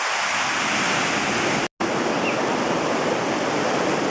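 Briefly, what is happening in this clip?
Whitewater of a mountain river rushing over granite ledges and small falls: a steady, loud rush of water.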